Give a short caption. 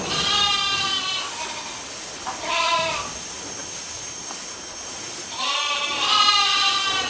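Livestock bleating: three long, quavering calls.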